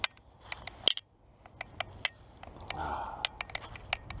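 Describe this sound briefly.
Footsteps crunching and crackling through dry fallen leaves, as irregular sharp clicks and scrapes.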